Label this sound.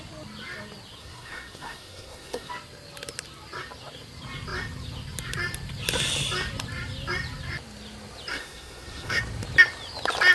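chicken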